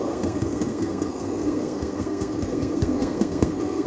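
Wheat flour being sifted through a round sieve, the hand shaking and tapping its rim in light irregular taps, over a steady low hum.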